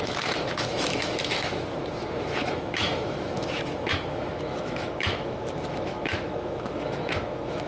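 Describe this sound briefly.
Plastic wrap crinkling and tearing as it is peeled off a stack of trading cards.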